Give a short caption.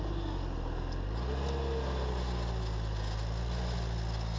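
Bobcat T300 compact track loader's diesel engine running under load while pushing fill.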